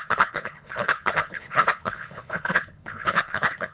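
A flock of domestic ducks quacking in quick runs of short, overlapping calls, with a brief lull about three seconds in.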